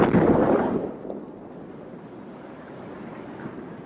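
Explosive demolition charges going off at the base of a brick smokestack, heard from across a river: a loud burst of noise in the first second, then a low steady rumble.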